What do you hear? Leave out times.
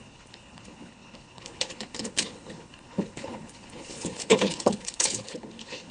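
Clear plastic packaging crinkling and rustling in short, irregular bursts as it is handled and pulled out of a cardboard box.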